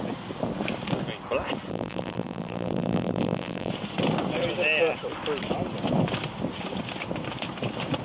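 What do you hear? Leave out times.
Indistinct talk from a small group, with wind on the microphone and the wet rustle and splash of a fishing keepnet being drawn out of the river and handled into a weigh sling.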